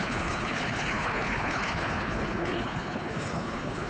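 Applause from spectators, swelling just before this point and easing off after about three seconds.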